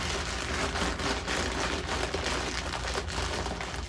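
Continuous crinkling and rustling of packaging being crumpled and handled, a dense run of small crackles.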